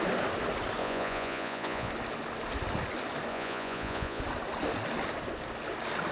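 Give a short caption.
Sea water lapping and washing against rocks, with gusts of wind bumping the microphone in low, irregular thumps.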